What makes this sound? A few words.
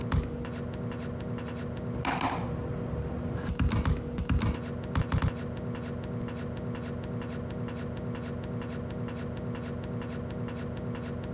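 keyboard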